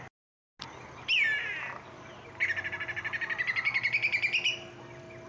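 Whistling kite calling: a falling whistle, then a rapid run of short rising notes, about ten a second, that grows louder for about two seconds. Just before the call there is a brief dropout to silence and a click.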